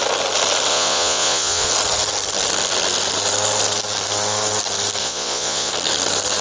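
Black+Decker LST136W 40V cordless string trimmer running, its electric motor humming steadily while the freshly wound 0.065-inch nylon line whirs through grass and weeds.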